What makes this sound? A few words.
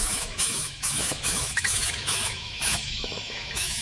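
spray can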